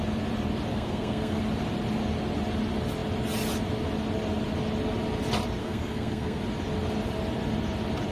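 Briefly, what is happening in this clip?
Steady machinery noise of an industrial plant with a constant low hum, broken by a few brief hisses and clicks.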